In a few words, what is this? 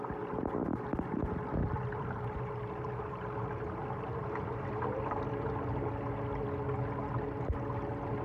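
aquarium pump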